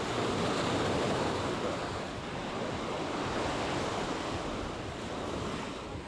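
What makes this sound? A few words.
waves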